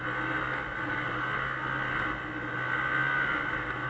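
1996 Arctic Cat Bearcat 340 snowmobile's two-stroke engine running at a steady speed while the sled is under way.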